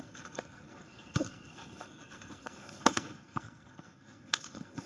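A volleyball being struck by hands during a rally: sharp slaps a second or so apart, five in all.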